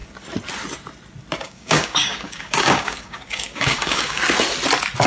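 Cardboard brownie-mix box being torn open by hand: irregular rustling and scraping with a few sharp rips, the loudest near the end.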